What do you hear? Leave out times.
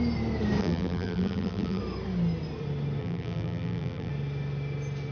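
Interior of a Wright StreetLite single-deck bus: diesel engine and drivetrain.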